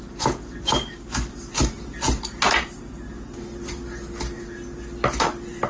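A kitchen knife chopping green onions on a cutting board, with sharp strokes about two a second, a pause midway, then a few more strokes near the end.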